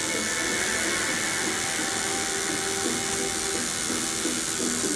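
Tattoo machine running steadily as the needle works into skin.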